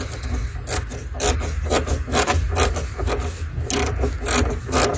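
Wrench working the nut on a car battery terminal bolt: a run of short rasping strokes, about two a second.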